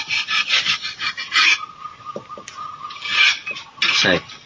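Soft rubbing and scratchy rasping from hands fiddling with a small black plastic strap buckle, in irregular spells that are loudest about a second in and again about three seconds in.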